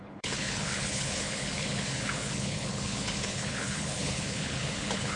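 Sliced leeks and carrots sizzling in hot olive oil in a stainless steel pot as they are stirred: a steady hiss that starts suddenly about half a second in.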